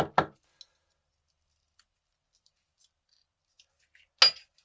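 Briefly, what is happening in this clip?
Small hard objects handled on a workbench.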